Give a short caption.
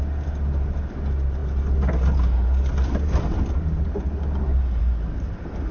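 Land Rover Defender TD5's five-cylinder turbodiesel engine pulling at low speed over a rough dirt track, with frequent knocks and rattles as the vehicle bumps along.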